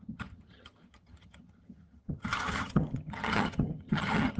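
Saw chain of a Ryobi 14-inch chainsaw being pulled by hand along the bar to check its tension after adjustment, the links rattling and clicking over the bar. It starts with a few light clicks, then from about halfway through come about four quick rasping pulls, evenly spaced.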